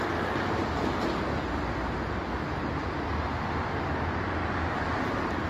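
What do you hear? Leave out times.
Steady city street noise as a 71-407-01 tram pulls away from the stop and runs off along its track, with road traffic passing alongside.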